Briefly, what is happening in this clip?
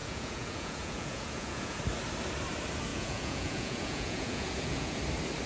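Steady rush of a large monsoon-fed waterfall, a dense even roar of falling water across all pitches that swells slightly.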